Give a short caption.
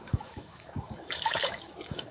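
Shallow seawater trickling and lapping over rock.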